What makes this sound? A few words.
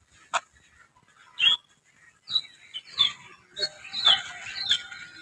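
bird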